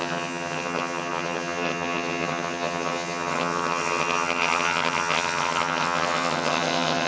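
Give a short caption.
Boeing 787-8 Dreamliner's twin turbofan engines running at taxi thrust: a steady jet rush with a faint whine that swells and eases a little.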